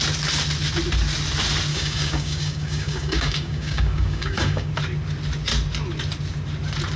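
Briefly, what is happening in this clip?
Gloved hands opening and handling trading-card packs and cards: plastic wrappers crinkling and rustling, and cards and packs clicking and tapping at irregular moments, with a few soft thumps.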